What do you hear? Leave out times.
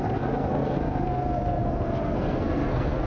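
Kart engine running hard on track, its pitch dropping and climbing again several times as the kart lifts off and accelerates through the turns.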